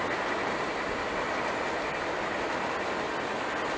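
Steel wheels of a long 1/29-scale coal train of 100-ton hoppers rolling on 45 mm garden-railway track, making a steady, even rolling noise with no breaks.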